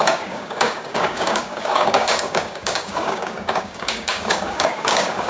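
Rod table hockey game in fast play: a rapid, irregular clatter of clicks and knocks from the rods, the metal player figures and the puck.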